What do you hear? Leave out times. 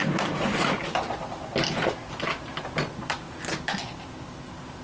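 Small hard plastic makeup items, such as pencils, caps and containers, clicking and clattering as they are picked up and set down.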